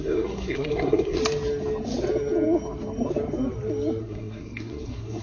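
Buddhist temple chanting (yeombul), a long held note with wavering turns, mixed with rock pigeons cooing. A few quick splashes and flutters from bathing pigeons near the end.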